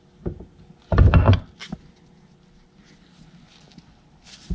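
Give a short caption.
Cast-iron parts of a Farmall H hydraulic pump knocking and clunking as a housing section is worked onto the pump body by hand, on a wooden block.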